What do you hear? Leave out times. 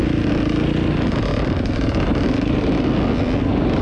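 Dirt bike engine running while the bike is ridden along a trail, heard from the rider's own bike. Its pitch wavers up and down continuously as the throttle is worked.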